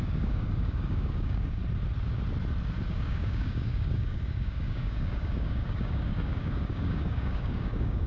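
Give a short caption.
BMW F800GS parallel-twin engine running through its stock exhaust while riding, under steady wind noise on the microphone.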